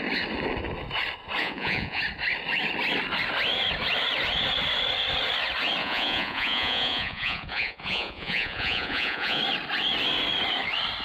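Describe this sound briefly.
Arrma Limitless RC car's brushless electric motor whining, rising and falling in pitch again and again as the throttle is worked, over road and tyre noise on asphalt.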